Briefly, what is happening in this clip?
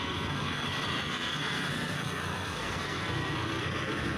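Road traffic passing close by: cars and motorcycles on the road, with a heavy low rumble of engines and tyres.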